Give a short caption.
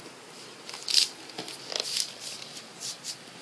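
Thin plastic play mat crinkling and rustling as it is handled, in short scattered crackles.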